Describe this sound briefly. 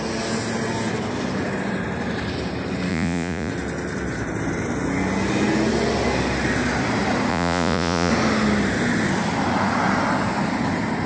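Road traffic: motor vehicles passing on a road.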